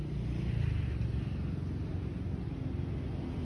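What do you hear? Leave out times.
Steady road traffic noise outdoors, heavy at the low end.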